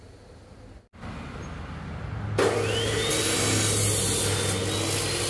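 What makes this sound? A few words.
motor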